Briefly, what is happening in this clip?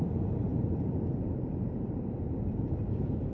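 Steady engine and road noise inside the cabin of a moving Mitsubishi Pajero, a low rumble with no sharp events.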